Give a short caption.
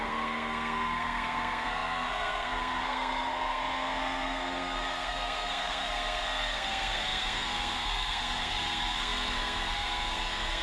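Mercury Racing Pro Max 300X V6 two-stroke outboard running hard at high speed, heard from right on its cowling.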